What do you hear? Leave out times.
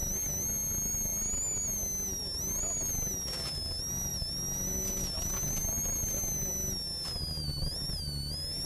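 Ford Sierra RS Cosworth rally car's turbocharged 2.0-litre four-cylinder heard from inside the cabin, revving up and down hard through the gears on a gravel stage, with a high turbo whistle rising and falling with the revs over the steady rumble of the engine and gravel.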